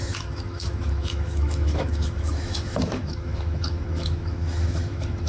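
Close-miked chewing and mouth sounds of eating corn dogs, with short wet clicks throughout and one sharp knock about three seconds in.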